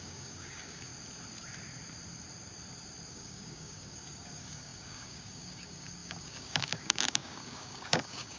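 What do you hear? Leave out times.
Steady, high-pitched insect drone.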